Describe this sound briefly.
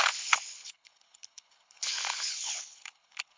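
Angle grinder cutting and grinding a steel part in a vice, in three bursts.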